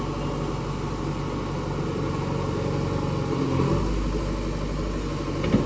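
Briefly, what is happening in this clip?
JCB 3DX backhoe loader's diesel engine running under digging load, its revs swelling and easing as the backhoe hydraulics work. A few short sharp knocks come from the bucket biting into soil and stones.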